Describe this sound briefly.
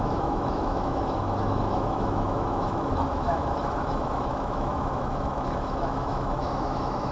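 Vehicle engine and tyre drone heard from inside the cabin at highway speed while overtaking a road train.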